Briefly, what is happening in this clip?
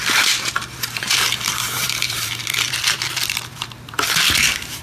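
Paper and cardboard handling: small cardboard Nerds candy boxes scraping and rubbing against a cardstock box as they are pushed and fitted in, in irregular rustling bursts.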